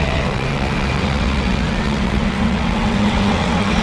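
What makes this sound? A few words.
vehicle engine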